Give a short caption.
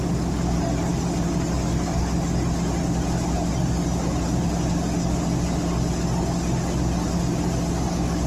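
Tractor-driven wheat thresher running steadily: a constant engine hum under the noise of the spiked threshing drum turning with straw inside, with a few brief clicks.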